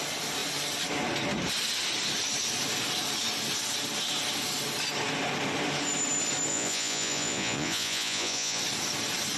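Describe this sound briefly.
Hot-forging press shop floor: a steady, loud mechanical din of the press and its surroundings as red-hot stock is worked in the dies, with a few louder knocks along the way.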